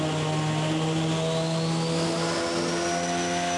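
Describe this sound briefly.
Mazda Series IV RX-7's 13B twin-rotor rotary engine on a chassis dyno, revving up in a long climbing pull, dropping briefly in pitch.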